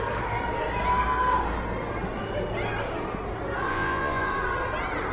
Pl. des Écoles, Aix-les-Bains, France - C'est la récrée!
La cour de récréation de l'école du Centre en pleine effervescence, bientôt les vacances.